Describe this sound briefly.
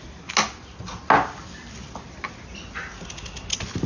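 Knife cutting vegetables on a wooden board: scattered sharp knocks.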